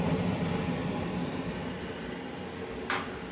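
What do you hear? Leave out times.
Steady hiss of fried rice cooking in a stainless steel pan.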